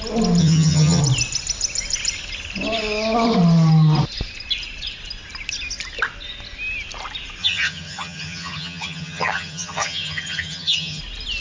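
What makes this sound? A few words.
lion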